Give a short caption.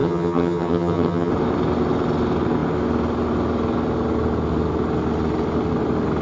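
Motor of a small outrigger fishing boat running steadily as it passes close.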